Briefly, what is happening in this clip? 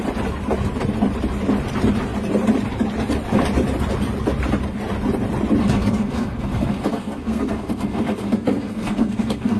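Pigeons in a loft cooing and feeding at a trough feeder.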